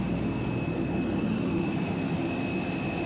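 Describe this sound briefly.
Steady high-pitched jet whine and rumble on an airport apron, heard from inside an airport shuttle bus.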